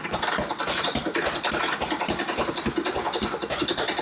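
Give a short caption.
A rapid, steady run of straight punches landing on an Everlast heavy bag, one blow after another with no pause.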